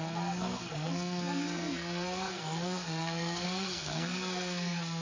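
Chainsaw running at high speed, a steady high drone that dips briefly and picks back up about three times.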